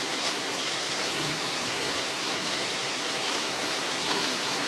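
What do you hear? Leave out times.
Steady rain falling, with many small sharp drop hits throughout.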